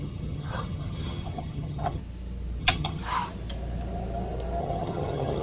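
ACMI MV-9090 300-watt xenon light source being switched on: sharp clicks about three seconds in from the rocker power switch, then a short hiss. After that its cooling fan starts, a faint tone slowly rising in pitch as it spins up, over a steady low hum.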